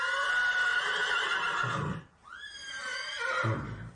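Horse whinnying twice, two long calls each lasting about one and a half to two seconds with a short pause between them.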